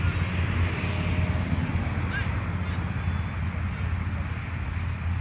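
Wind on the microphone, a steady low rumble with hiss above it, mixed with the faint drone of radio-controlled model airplanes flying high overhead.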